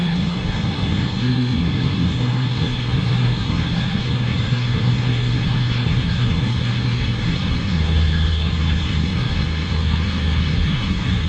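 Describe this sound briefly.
Czech Sport Aircraft SportCruiser's Rotax 912 engine and propeller droning steadily in flight, with a rush of air noise; the low tones shift slightly in pitch a few times.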